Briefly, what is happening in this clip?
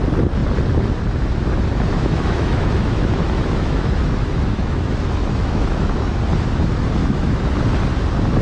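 Wind buffeting the microphone in a steady low rumble, over the rush of choppy open-sea waves.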